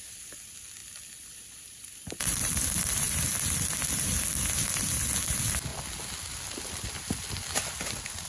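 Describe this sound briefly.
Wood campfire crackling and hissing, with scattered sharp pops.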